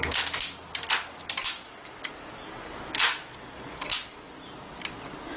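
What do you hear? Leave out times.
Cutaway motorcycle engine demonstration model with its gearbox gears exposed, giving about a dozen sharp, irregularly spaced clicks and clunks over a faint low hum.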